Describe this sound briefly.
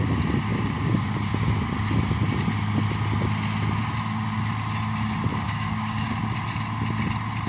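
New Holland T7.200 tractor's six-cylinder diesel engine running steadily as it pulls and drives a McHale Fusion 2 baler-wrapper through silage rows.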